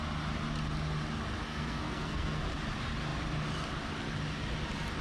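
Steady outdoor background noise: an even hiss with a low hum, like distant road traffic. No distinct tool clicks stand out.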